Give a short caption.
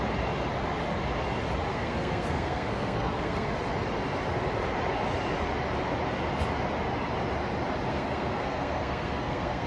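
Steady outdoor city background noise: an even rumble and hiss that runs on without a break.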